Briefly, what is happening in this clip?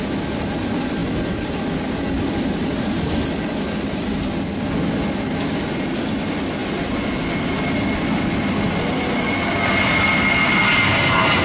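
Twin-engine jet airliner's turbofan engines on a take-off run.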